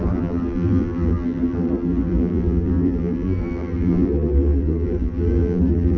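Superbike engines running at low speed in traffic, the throttle blipped so that the engine note rises and falls in several swells over a steady low rumble.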